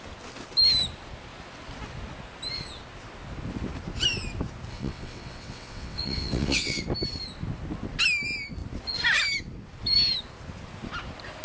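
Gulls calling in repeated short, high cries that come quicker and overlap in the second half. Wings flap close by underneath the calls.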